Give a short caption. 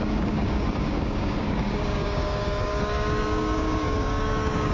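Triumph 675 three-cylinder engine at racing revs, pulling up through the gears with the pitch climbing and dropping at each upshift.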